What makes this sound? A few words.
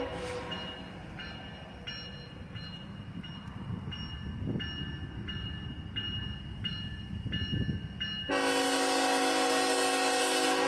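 train horn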